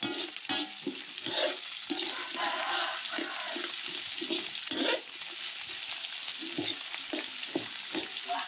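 Rat meat stir-frying in a steel wok over a wood fire: steady sizzling, with a metal spatula scraping and knocking against the wok again and again at an uneven pace.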